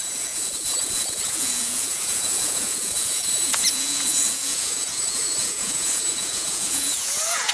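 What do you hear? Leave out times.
Compact trim router routing a recess into a wood slab.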